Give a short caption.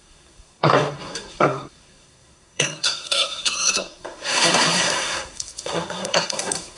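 Clinks, knocks and scrapes of small metal utensils against a ceramic plate and a small cast-iron skillet, in separate bursts.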